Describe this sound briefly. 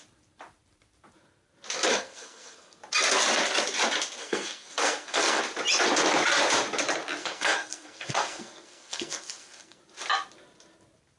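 Footsteps crunching and scraping over debris on a floor, with scattered knocks and clicks.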